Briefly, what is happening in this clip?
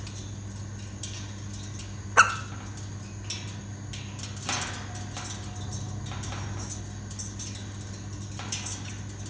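African grey parrots in their cage making scattered soft clicks and squeaks.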